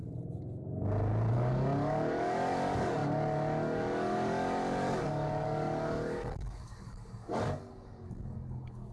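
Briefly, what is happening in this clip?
Audi RS5 engine and exhaust accelerating hard through the gears, each surge rising in pitch and falling back at the shift, with several sharp cracks from the exhaust between pulls. Much of it comes from a Capristo aftermarket exhaust, heard up close at the tailpipes.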